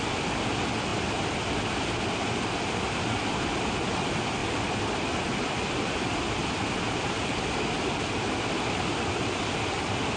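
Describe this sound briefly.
Mountain stream rushing over a low rock ledge into a pool in a steady, even splash.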